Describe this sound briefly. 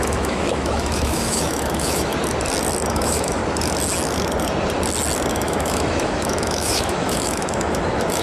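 Shimano Sephia spinning reel being cranked while reeling in a hooked trout, its gears and line roller clicking and ticking in spells, over the steady rush of shallow river water around the wader's legs.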